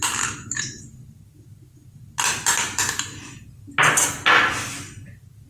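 A spoon scraping and knocking against a non-stick kadhai as spoonfuls of solid ghee are put into the hot pan. The short clattering sounds come in three clusters: at the start, about two seconds in, and around three and a half seconds in.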